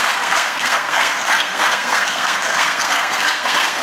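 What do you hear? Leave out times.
Audience applauding.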